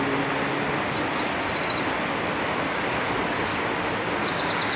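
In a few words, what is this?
bird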